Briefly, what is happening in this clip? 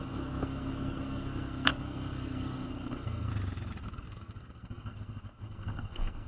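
An ATV engine running steadily while riding along a trail.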